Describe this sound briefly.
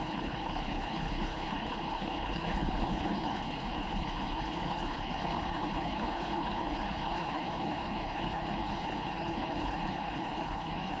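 Off-road motorcycle engine running steadily while riding, heard from the rider's head-mounted camera, with a constant rushing noise mixed in.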